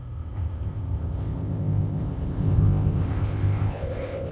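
Narrow-gauge electric train of the Sangi Railway Hokusei Line pulling away from a station, heard from inside the passenger car. A low rumble of motors and running gear grows louder as it gathers speed, with a brief steady tone near the end.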